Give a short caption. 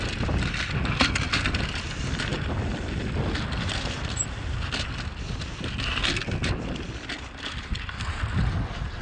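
Wind rushing over the microphone during a bicycle ride, with scattered clicks and rattles from the bike.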